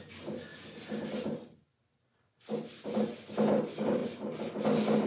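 Foam brush rubbing back and forth across a plywood cornhole board top, spreading water-based polycrylic in quick strokes, about three a second. The sound cuts out completely for under a second about one and a half seconds in.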